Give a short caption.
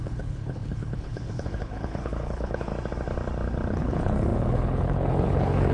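Paramotor engine and propeller running steadily at cruise power.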